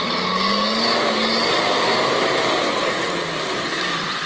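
A 4x4's engine revving, its pitch rising over the first second or so, then peaking and easing off toward the end.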